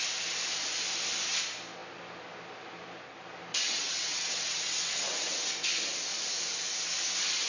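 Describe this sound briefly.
Air spray gun hissing as it sprays epoxy primer onto car body panels.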